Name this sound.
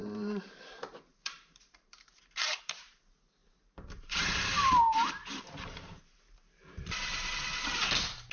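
cordless drill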